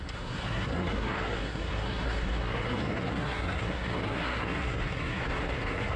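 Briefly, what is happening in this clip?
Motorbike riding along a road.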